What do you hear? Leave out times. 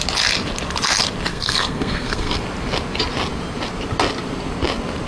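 Close-up eating sounds of a person chewing blood cockles in spicy salad.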